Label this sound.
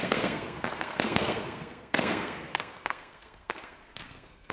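firework cake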